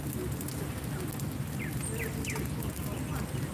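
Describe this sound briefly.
Wood cremation pyre burning.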